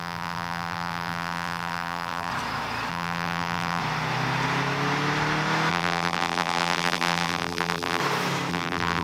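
Car engine accelerating away down the road. Its pitch climbs steadily, drops at a gear change about seven and a half seconds in, then climbs again, growing louder through the run.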